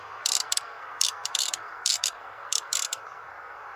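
Ratchet with a 10 mm socket clicking as it is swung back and forth to undo a bolt: short sharp clicks in quick runs of two or three, with a few fainter ones near the end.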